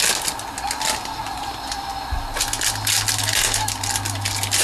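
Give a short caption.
Foil wrappers of 2022 Panini Prizm football hobby packs being torn open and crinkled by hand, in short irregular bursts of ripping and rustling.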